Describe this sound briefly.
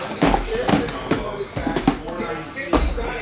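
Cardboard blaster boxes being set down and stacked on a tabletop: a string of irregular light knocks and scuffs.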